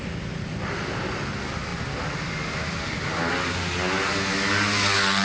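Motorcycle engines running in street traffic; one engine's drone grows louder over the second half as a bike comes close.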